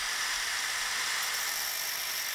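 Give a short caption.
Angle grinder with a thin abrasive cutting disc cutting into galvanized steel pipe.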